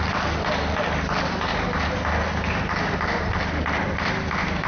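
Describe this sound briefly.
Spectators applauding at ringside.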